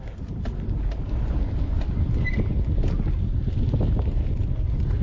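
Mountain bike riding fast along a dirt trail: low wind rumble on the microphone with tyre noise and scattered clicks and rattles from the bike, building over the first second and then holding steady.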